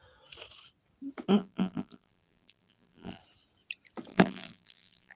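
A person drinking sosoma porridge from a plastic cup: a slurp about half a second in, then a run of gulps and wet mouth clicks, another slurp, and a sharper swallow a little past four seconds.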